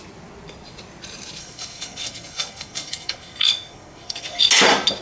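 Small metal engine parts and tools being handled on a workbench: scattered light clicks and clinks, one with a short metallic ring, and one louder clank near the end.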